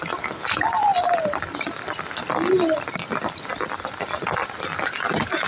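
Steady rain falling on a wet concrete yard, with many small drop taps and splashes. A couple of short, gliding vocal sounds come through, one about half a second in and another near the middle.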